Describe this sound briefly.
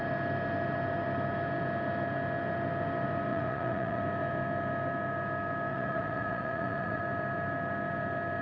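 Cabin noise of an Aérospatiale AS350B Squirrel helicopter in flight, its Turbomeca Arriel turboshaft and rotor running: a steady whine of several fixed high tones over an even rumble.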